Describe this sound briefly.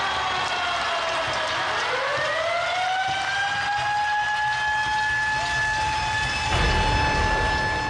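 A siren wailing.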